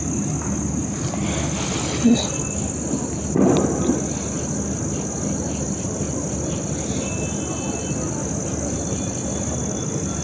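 Crickets chirring steadily in the background. A short low blip comes about one and a half seconds in, and a louder knock about a second and a half later.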